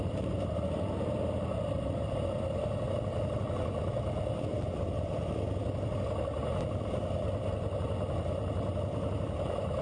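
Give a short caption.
A 2012 Harley-Davidson Fat Boy Lo's V-twin engine running steadily while cruising, heard up close from a mount on the bike itself.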